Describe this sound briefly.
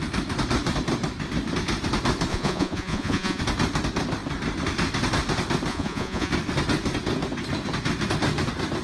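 Freight cars rolling past loudly and steadily, their steel wheels clattering rapidly over the rail joints.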